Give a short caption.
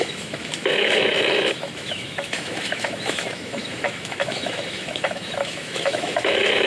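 Water buffalo grazing close by, tearing and chewing grass in many short crunching clicks.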